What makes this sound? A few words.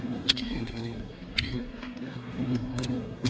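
hornet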